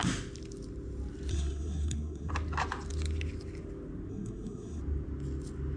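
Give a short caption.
Scissors snipping through a jack mackerel's belly wall.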